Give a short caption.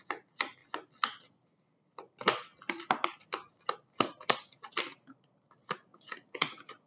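A deck of oracle cards shuffled by hand.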